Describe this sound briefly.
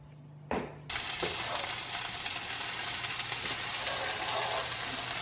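A knife chopping cilantro on a cutting board: a run of sharp, irregular knocks.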